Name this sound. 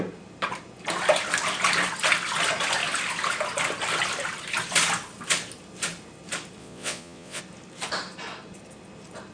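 kitchen sink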